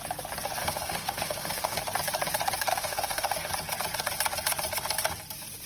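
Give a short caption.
Electric whisk beating red velvet waffle batter in a stainless steel pan.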